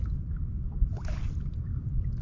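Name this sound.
water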